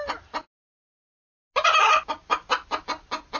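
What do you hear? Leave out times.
Chickens clucking in rapid runs, with a rooster crowing among them.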